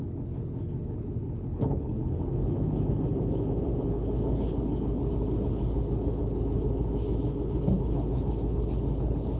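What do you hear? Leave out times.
Fishing boat's engine running at a low, steady hum.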